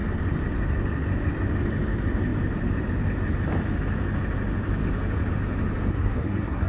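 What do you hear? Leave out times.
Steady low outdoor rumble and hiss, with a few faint clicks.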